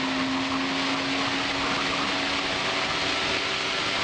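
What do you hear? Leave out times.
2007 Yamaha FZ6n's inline-four engine with a Leo Vince exhaust, running at high revs at speed, with wind rushing over the bike.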